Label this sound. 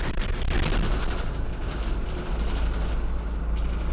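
bus engine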